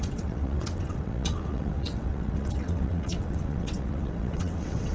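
Soft, scattered mouth clicks of chewing close to the microphone, about eight faint ticks over a low steady hum.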